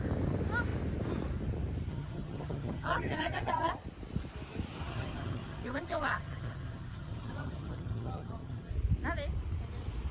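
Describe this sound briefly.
Insects making a steady, high-pitched drone, over uneven low rumbling that sounds like wind on the microphone. A few brief faint voices come through now and then.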